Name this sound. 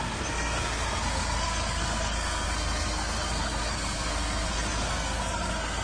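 diesel engine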